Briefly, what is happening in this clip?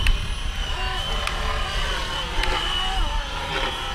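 Fly Wing FW450L-V3 450-size electric RC helicopter in flight, its motor and rotors making a steady high whine that wavers slightly as it manoeuvres.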